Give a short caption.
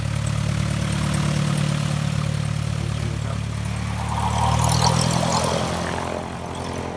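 Cessna 172's piston engine and propeller running at taxi power.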